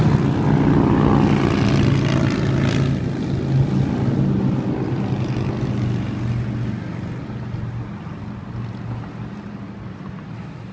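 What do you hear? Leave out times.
A group of motorcycles riding past on the road below, their engines running together in a steady low hum.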